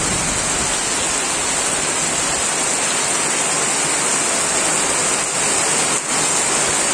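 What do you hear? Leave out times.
Heavy rain falling as a steady downpour on a wet road and on the roof overhead.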